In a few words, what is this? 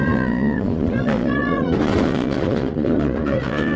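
roller coaster riders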